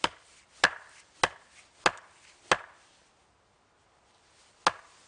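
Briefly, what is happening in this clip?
Axe striking wood: about fifteen sharp, hard knocks in uneven runs.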